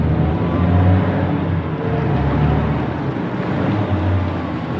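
Car on the move: a steady drone of engine and road noise.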